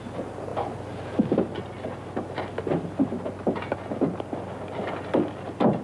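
Scattered light taps and knocks at an irregular pace over a faint steady low hum.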